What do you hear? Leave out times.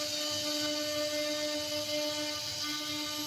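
CNC router spindle running with a steady whine as its bit carves a relief pattern into a teak wood door panel, with a hiss of cutting under it.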